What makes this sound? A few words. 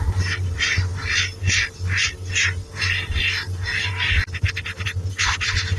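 airbrush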